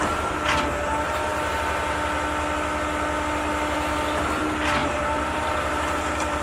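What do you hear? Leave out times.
Concrete pump truck running steadily.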